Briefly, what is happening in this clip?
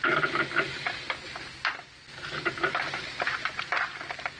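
Raw chicken pieces being turned and rubbed by hand in an aluminium pan, making wet squelches and irregular small clicks and taps.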